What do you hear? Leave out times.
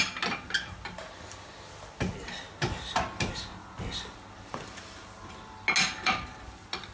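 Metal clinks and knocks of a car's stock lug wrench on the wheel nuts as it is fitted and pushed round by foot to break the nuts loose. The clicks come irregularly throughout.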